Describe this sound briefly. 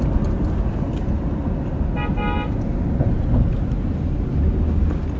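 Steady low rumble of a vehicle.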